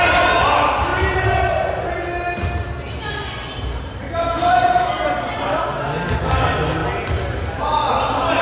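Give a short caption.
Dodgeballs bouncing and thudding off the gym floor and walls in repeated sharp hits, with players shouting, all echoing in a large gymnasium.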